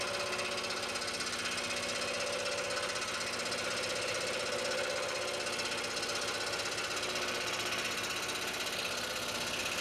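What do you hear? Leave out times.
Scroll saw running steadily as its reciprocating blade cuts through a thick block of hard plum wood.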